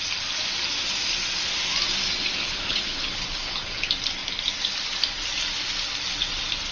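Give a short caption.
Marinated, coated soya chunks dropped into hot oil in a kadhai and deep-frying.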